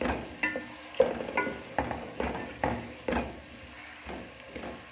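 A spatula scraping and stirring around a metal pot as a masala of onion, ginger-garlic paste and tomatoes fries in oil, in quick strokes about three a second over a light sizzle.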